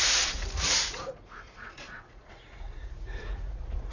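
Rustling swishes of a bundle of dry twigs being handled and bound into a broom, a few quick bursts in the first second, after which it falls much quieter.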